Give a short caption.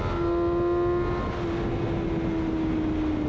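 Onboard sound of a BMW S1000RR's inline-four engine at track speed, with wind rushing past.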